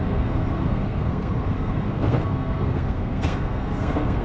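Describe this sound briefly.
Keihan 8000-series electric train running along the line: a steady rumble of wheels on rail.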